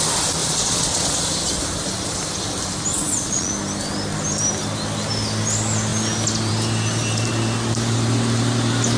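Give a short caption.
Outdoor ambience with small birds chirping in quick looping calls.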